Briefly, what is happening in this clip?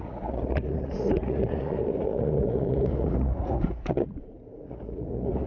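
Longboard on soft 65 mm Seismic Encore urethane wheels rolling over asphalt in long stretches. Sharp knocks of the board striking the pavement come between the runs of rolling.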